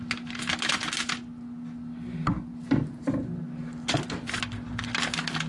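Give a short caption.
Aluminium foil crinkling and crackling in irregular bursts as prawns are handled on a foil-lined tray, over a steady low hum.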